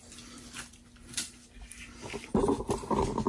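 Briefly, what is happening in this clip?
Soil and rubble being scraped and pulled by hand from around a buried sewer pipe, with scattered small clicks of falling debris.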